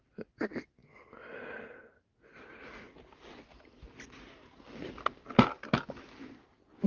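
A person breathing heavily, with scattered footsteps and sharp cracks, like twigs snapping, while walking up through brush. The loudest cracks come about five and a half seconds in and near the end.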